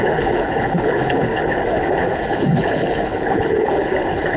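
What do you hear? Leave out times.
Underwater sound picked up by the camera: a steady muffled water noise with scattered faint clicks.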